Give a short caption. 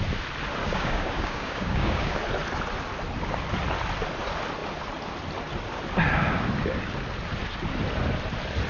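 Wind buffeting the microphone and water rushing past the hulls of a Hobie Getaway beach catamaran under sail in a gust, rising and falling in loudness.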